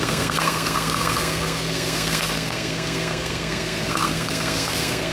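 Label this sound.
machine hum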